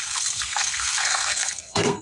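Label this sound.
pouring water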